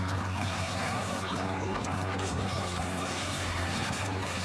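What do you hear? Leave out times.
Diesel engine of a tipper dump truck running and revving while its raised bed unloads rock and dirt.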